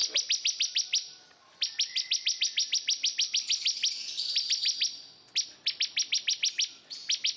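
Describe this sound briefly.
Caged ciblek kristal (bar-winged prinia) singing loudly.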